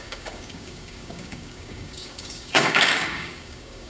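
A sudden loud clatter about three-quarters of the way in, two quick strikes that ring out and fade within about a second. It is a noise distraction in a puppy aptitude evaluation, testing the puppy's sensitivity to a sudden sound.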